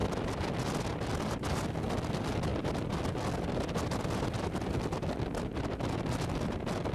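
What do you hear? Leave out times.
Strong storm wind buffeting the microphone: a steady, loud rush of wind noise with many short ticks running through it.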